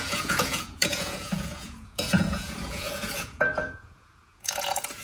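Wooden spoon stirring and scraping a sugary glaze mix in a small stainless steel saucepan, with scattered light clinks. The sound drops out briefly a little after three and a half seconds in.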